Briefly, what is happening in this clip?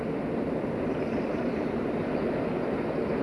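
Air horn of an approaching freight train hauled by two Romanian 060-DA (LDE2100) Sulzer diesel locomotives.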